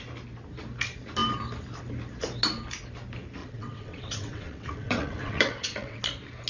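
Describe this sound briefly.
Metal spoons and chopsticks clinking and scraping against ceramic bowls during a meal: scattered light clicks, over a steady low hum.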